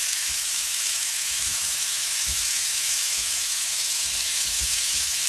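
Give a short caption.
Leftover noodles sizzling in a hot frying pan on a gas burner.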